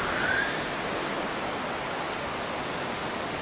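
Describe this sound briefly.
Sea surf rushing steadily against shore rocks, a continuous even wash.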